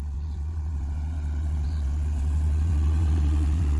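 Engine of a lifted Jeep Cherokee XJ running under load as it crawls up a rock slope, a steady low rumble that builds a little through the middle and eases near the end.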